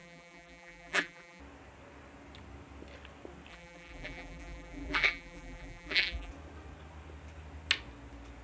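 Snail shells clicking sharply against a plate a handful of times, a second or more apart, as the snails are picked at, over a low steady hum.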